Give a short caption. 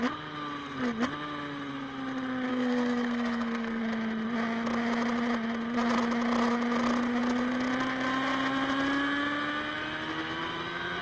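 Onboard sound of a Honda Steelie 600 racing motorcycle engine at full race pace, with wind rush.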